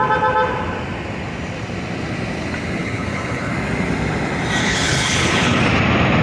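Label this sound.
subway train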